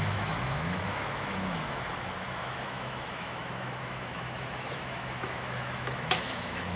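Jet ski engine running on the river, its pitch dropping and rising as the throttle changes. It fades in the middle and comes back louder near the end, with one sharp click about six and a half seconds in.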